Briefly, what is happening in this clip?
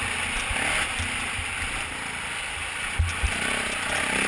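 Off-road motorcycle engine running under a rider on a rough dirt trail, revving and easing off, heard through a helmet-mounted camera with wind noise and a few sharp knocks from bumps.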